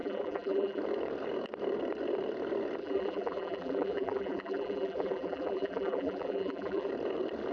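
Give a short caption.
Steady, unbroken rushing noise of riding a bicycle, wind and road noise on the bike-mounted camera's microphone.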